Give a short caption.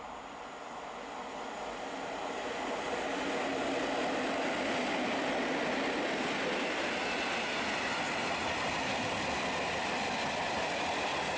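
Freight train hauled by a PKP Cargo ET41 twin-section electric locomotive passing through a station.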